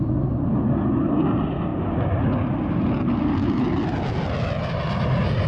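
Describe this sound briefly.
Fighter jet flying past low.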